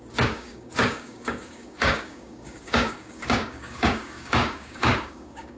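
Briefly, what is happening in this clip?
Knife chopping onion on a cutting board: a couple of single knocks.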